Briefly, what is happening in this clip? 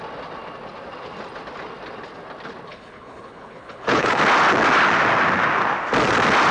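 Freight wagons blowing up on a railway line: a rising rumble.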